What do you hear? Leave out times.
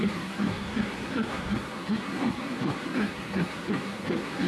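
Steam locomotive working hard under load.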